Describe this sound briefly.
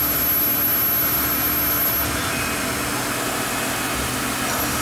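Tormach CNC lathe turning 1018 steel with a Kennametal carbide insert, a steady machining sound.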